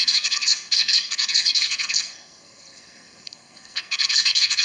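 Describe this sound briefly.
Male zebra finch singing.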